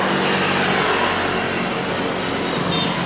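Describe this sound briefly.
Citilink Airbus A320's twin jet engines at takeoff thrust: a steady rushing roar through the takeoff roll and climb-out.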